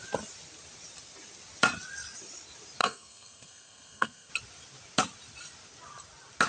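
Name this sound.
knife chopping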